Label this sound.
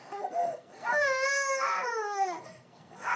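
baby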